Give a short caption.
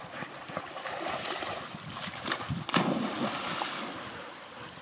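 Water splashing and sloshing as a German shorthaired pointer swims across a creek, over the steady wash of the flowing stream.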